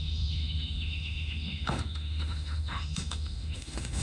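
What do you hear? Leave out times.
Songbirds chirping and singing throughout, over sharp clicks and taps of knife work on a raw goose on a wooden cutting board.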